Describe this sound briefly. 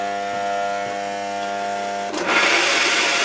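A steady electrical hum with several fixed tones.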